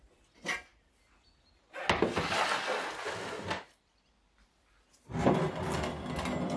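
Objects slid across a wooden workbench: a plastic storage box scraped into place, then a rusty bar dragged over the boards. Each makes a rough scrape lasting under two seconds, with a brief knock just before the first.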